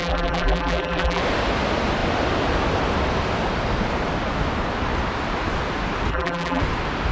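Steady rushing of the Yudaki falls' water, an even roar with no breaks.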